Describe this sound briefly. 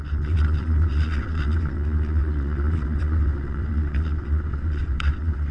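Airbus A320 landing heard from inside the cabin.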